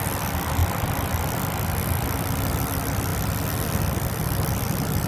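Wind rumbling steadily on the phone's microphone over a light hiss of rain. A faint steady hum comes and goes underneath.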